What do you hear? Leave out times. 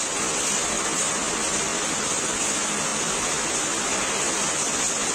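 Heavy rain pouring steadily onto a paved road and ground, with runoff water streaming along the roadside ditch.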